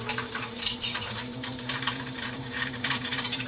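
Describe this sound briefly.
Irregular small metallic clicks and taps as screws holding a bearing housing to a 3D printer's Y-axis table are worked loose by hand, over a steady hiss and faint hum.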